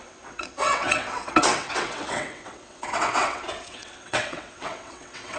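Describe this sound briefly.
Small steel bolts and a metal mounting plate being handled: scattered light clinks and clicks with short bursts of rustling and scraping as flathead bolts are set into the plate's countersunk holes.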